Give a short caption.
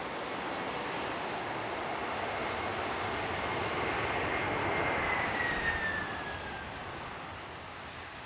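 Boeing 767-300F freighter's General Electric CF6-80C2 turbofans during the landing roll on a wet runway, a steady rushing roar.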